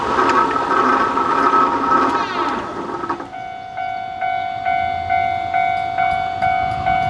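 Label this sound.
level crossing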